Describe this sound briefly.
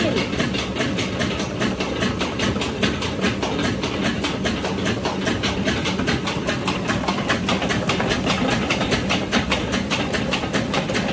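Machinery of a mustard-seed oil mill running: a steady, loud mechanical din with a rapid, continuous clatter.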